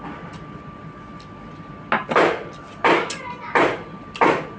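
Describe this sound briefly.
Light clinks of a stainless steel bowl against a plate.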